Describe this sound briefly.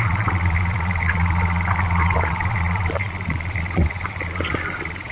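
A man chewing a large mouthful of hamburger close to the microphone.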